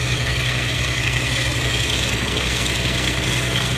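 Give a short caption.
Class 52 'Western' diesel-hydraulic locomotive's twin Maybach V12 engines working under load as it hauls a train toward and past.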